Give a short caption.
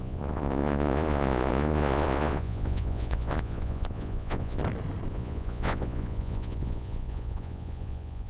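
Honda Activa 125 scooter's single-cylinder four-stroke engine running at low speed on a rough dirt track.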